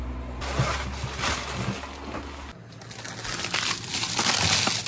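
Plastic freezer bag crinkling and rustling as it is handled, with a louder burst of crinkling about four seconds in.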